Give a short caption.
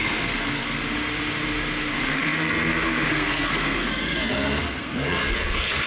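Motocross motorcycle engine heard on board, running at low revs with its pitch rising and falling a few times as the bike rolls along, over a steady rushing noise.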